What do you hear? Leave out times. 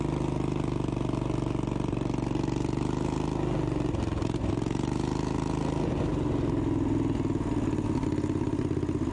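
Home-built motorcycle's V-twin engine running as the bike rides, its pitch rising and falling with the throttle.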